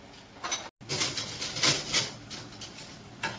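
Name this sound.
knocking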